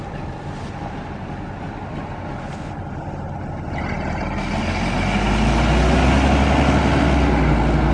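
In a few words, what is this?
bus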